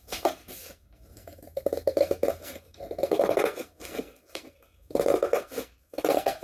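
Sharp scissors cutting through cardboard box flaps, in about four bursts of quick snips, each under a second.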